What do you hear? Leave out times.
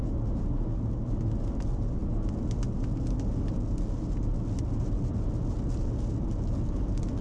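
Steady low rumble inside a car cabin, with raindrops ticking on the windshield.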